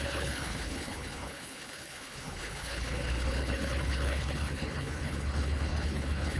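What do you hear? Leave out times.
Inside a city bus.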